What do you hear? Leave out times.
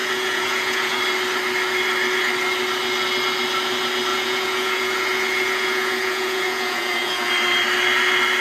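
Electric meat grinder mincing tomatoes. After a few clicks of handling.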